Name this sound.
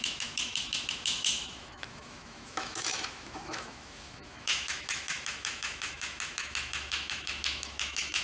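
paintbrush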